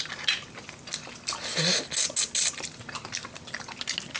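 Close-up eating sounds: shrimp shells cracked and peeled by hand with chewing, as scattered sharp clicks and wet smacks, with a louder noisy stretch about two seconds in.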